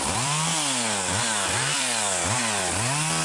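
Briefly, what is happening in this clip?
Two-stroke chainsaw cutting through an aspen log, the engine held steady at full throttle through the cuts.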